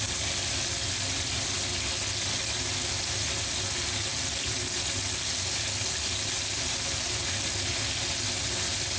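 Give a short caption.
Coated pieces of meat deep-frying in hot oil in a small pan: a steady, dense sizzle over a constant low hum.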